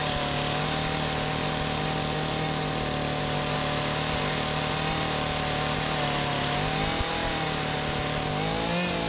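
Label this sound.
chainsaw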